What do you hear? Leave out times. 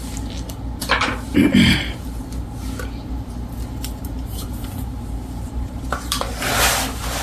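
Handling noise from a small plastic photo printer and its power cable: scattered knocks, thumps and rustles as the cable is unwrapped and plugged into the back and the printer is shifted across a stool top.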